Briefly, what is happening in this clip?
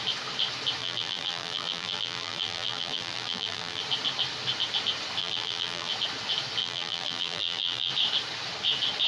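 Chorus of frogs calling in rapid, short, high-pitched pulses, going on without a break.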